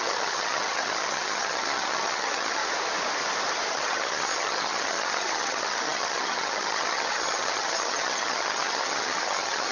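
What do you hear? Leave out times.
Shallow river water rushing steadily over rocks in a riffle.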